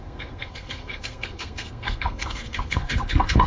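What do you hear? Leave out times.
Small paintbrush dabbing and scratching paint onto rough, weathered driftwood along a strip of masking tape: a faint run of quick, irregular ticks and scrapes.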